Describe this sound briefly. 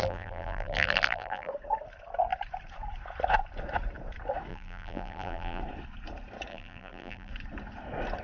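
Muffled water sloshing and gurgling around an underwater camera near the surface, with bubbling and sharp clicks scattered through it.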